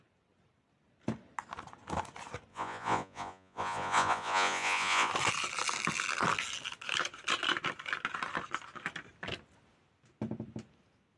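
Thin clear plastic packaging crinkling and rustling as small doll accessories are pulled out of it. It starts about a second in, is densest in the middle, and ends in a few light clicks.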